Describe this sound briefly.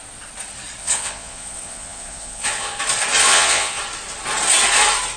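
Stainless-steel dishes and utensils clattering.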